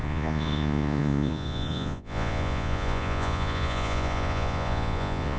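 Sport motorcycle engine running while riding in town traffic, with wind and road noise on a helmet microphone. The sound breaks off briefly about halfway through.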